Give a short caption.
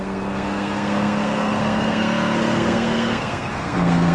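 Semi-truck diesel engine running steadily under load, its drone slowly rising in pitch and loudness.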